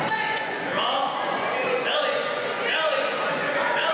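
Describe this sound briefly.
People shouting from the sidelines of a wrestling bout in an echoing gymnasium, with a few thumps of bodies hitting the wrestling mat.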